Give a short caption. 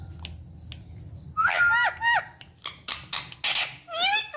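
Male Indian ringneck parakeet (rose-ringed parakeet) calling.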